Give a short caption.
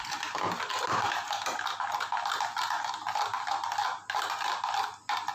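A metal spoon beating eggs in a bowl.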